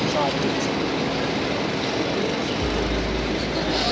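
Steady outdoor waterfront noise with a low rumble of wind buffeting the microphone in the last second or so, and faint voices of people nearby.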